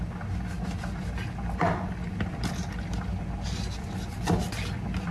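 Kitchen knife cutting through skate between its soft cartilage bones, knocking sharply on the cutting board twice, about two and a half seconds apart, over a faint steady hum.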